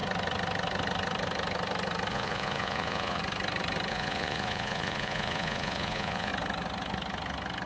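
Ford Duratorq TDCi diesel engine idling steadily with its usual diesel clatter, heard close up under the open bonnet. The owner finds it smoother and less sharp since an ABRO diesel additive (injector cleaner) went into the tank.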